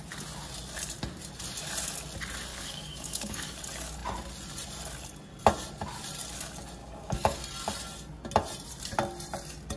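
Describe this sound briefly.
Dry-roasted lentils, seeds and whole spices pouring by the handful into a steel mixer-grinder jar: repeated rattling and pattering of grains on steel, with clicks of fingers and spices against the steel plate and jar.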